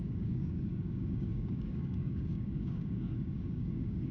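Steady low rumble of cabin noise inside a Boeing 737-800 airliner, with a few faint papery rustles over it.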